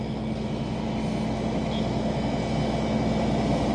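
Engine running steadily with a low hum, slowly getting louder.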